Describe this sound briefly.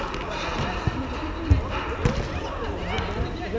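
Players' voices and shouts across a sand volleyball court, broken by the sharp slaps of a volleyball being hit.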